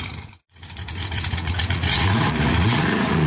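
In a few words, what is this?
car engine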